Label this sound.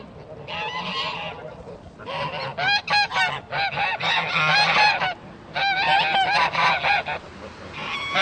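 goose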